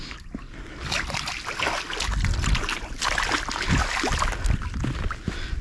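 A hooked carp splashing and thrashing at the water's edge as it is pulled up against a concrete canal bank, in a run of irregular splashes and slaps, with a low rumble underneath from about two seconds in.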